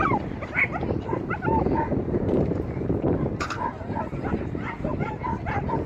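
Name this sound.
dog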